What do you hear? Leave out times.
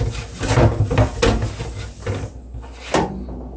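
Oiled paper towel scrubbed around the inside of a new stainless-steel wok in several irregular rubbing strokes.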